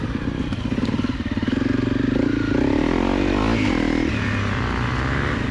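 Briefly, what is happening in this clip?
Honda CRF250 trail motorcycle's single-cylinder four-stroke engine running under way on a dirt track, heard close from on the bike. The engine note rises and falls with the throttle.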